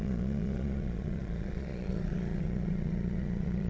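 Motorcycle engine running at a steady cruise, heard from the rider's own bike, with an even hum that eases slightly about halfway through before settling again.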